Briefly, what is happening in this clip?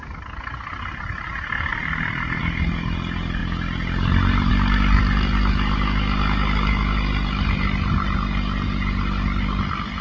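Barge diesel engines running under throttle on a test run.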